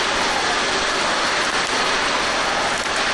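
A steady, even hiss of outdoor background noise, with a few faint ticks near the middle and end.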